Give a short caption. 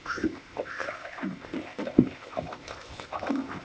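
Paddling in a traditionally built redwood canoe: irregular wooden knocks of paddles against the hull and splashing water over a low rumble.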